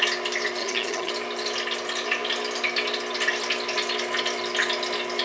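Plastic tiered party fountain running: water trickling and splashing down through its tiers into the bowl, over the steady hum of its small electric pump.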